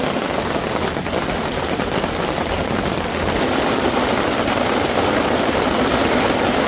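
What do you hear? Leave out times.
Steady rain falling on a tarp overhead and the surrounding ground, an even hiss that holds at the same level throughout.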